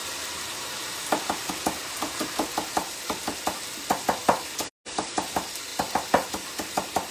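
Chef's knife chopping parsley on a wooden cutting board, rapid knocks about five a second starting about half a second in, over the steady sizzle of a frying pan. The sound drops out completely for a moment midway.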